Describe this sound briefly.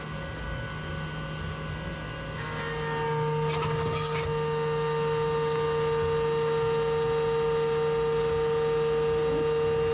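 CNC milling machine running a machining cycle with a steady whine.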